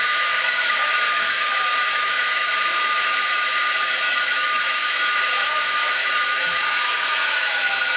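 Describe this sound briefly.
Air-powered train whistle on a children's wooden play train blowing without a break, its switch stuck on: a loud steady hiss of rushing air with a held chord of whistle tones that never changes pitch.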